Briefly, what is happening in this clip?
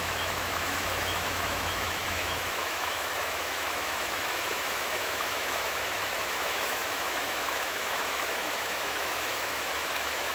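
Steady rush of a shallow, fast-flowing river rippling over its bed.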